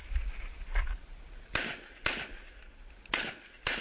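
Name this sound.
rifle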